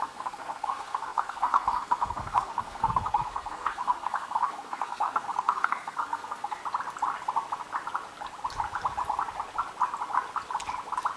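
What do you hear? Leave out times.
Breath blown through a drinking straw into a glass of water, bubbling continuously as a dense run of rapid small pops, with now and then a low thump. The exhaled carbon dioxide is being bubbled in to acidify the water.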